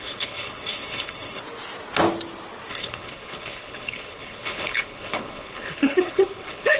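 A single sharp knock on the table about two seconds in, with a short ring. From about four and a half seconds in, a dog's mouth smacking and short, soft whimpers come in quick succession as it waits for a treat.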